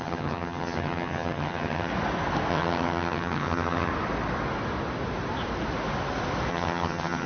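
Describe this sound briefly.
City street traffic at a busy intersection: cars and taxis driving past.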